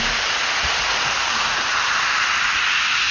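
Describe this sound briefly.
Beer fizzing in a glass mug.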